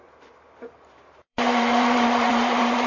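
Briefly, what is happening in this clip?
Homemade firewood processor running: a steady mechanical drone with several steady tones.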